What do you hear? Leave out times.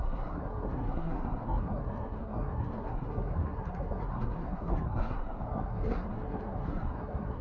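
Cab noise of a Scania bus cruising on the highway: steady engine drone mixed with road and tyre noise.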